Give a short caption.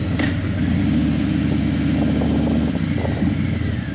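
Harley-Davidson Breakout 117's Milwaukee-Eight 117 V-twin running loud through Vance & Hines Eliminator 300 slip-on mufflers while riding, its revs rising and falling several times.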